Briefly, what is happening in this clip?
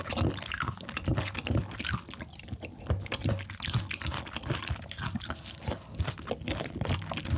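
Close-up chewing of abalone: a rapid, dense run of wet mouth clicks and squelches.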